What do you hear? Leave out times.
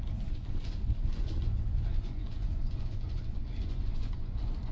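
Steady low rumble of a moving bus heard from inside, engine and road noise with light rattling of the body.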